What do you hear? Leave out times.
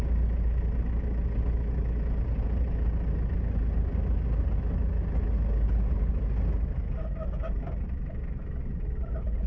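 Motor vehicle engine running with a steady low rumble.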